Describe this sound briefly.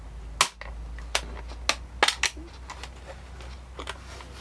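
Sharp plastic clicks and taps from a precision screwdriver set's plastic case as it is handled and its clear locking lid is unlatched and swung open, about a dozen clicks spread irregularly.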